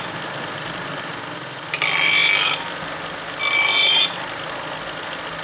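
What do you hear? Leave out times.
Bench grinder running, with the steel blade of a leaf-spring meat cleaver pressed against its stone wheel in short passes.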